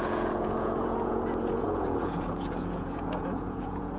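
Audi RS6's twin-turbo V10 at full throttle, heard from far down the runway: a steady engine note that drops in pitch about two seconds in and then holds lower.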